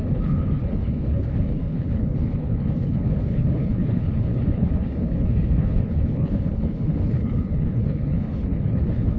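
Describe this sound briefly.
Steady low rumble of a Cathay Pacific Airbus A350 airliner, heard from inside the cabin.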